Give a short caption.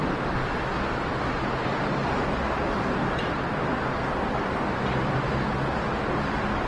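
Steady roar of distant road traffic, an even wash of noise with a faint low hum.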